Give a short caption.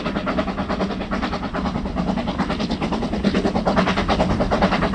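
Hudswell Clarke 0-6-0ST saddle tank steam locomotive running with its carriages, wheels clicking steadily over the rail joints.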